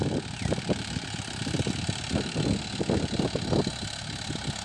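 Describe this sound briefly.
Mahindra Yuvo 575 DI tractor's four-cylinder diesel engine running while it pulls a cultivator through the soil, with uneven low rumbling surges throughout.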